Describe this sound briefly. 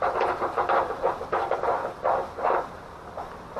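Loose nut being turned on a steel guardrail bolt by a gloved hand.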